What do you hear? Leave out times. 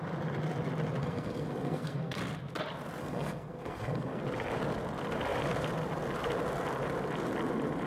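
Skateboard wheels rolling over pavement with a steady rumble.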